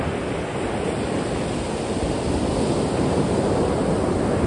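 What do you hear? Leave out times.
Ocean surf breaking on a reef.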